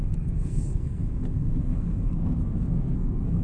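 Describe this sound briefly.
Car driving on a winding road, heard from inside the cabin: a steady low rumble of engine and tyre noise.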